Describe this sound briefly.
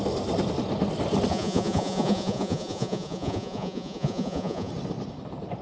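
A Kitson-built steam tank locomotive running with its train.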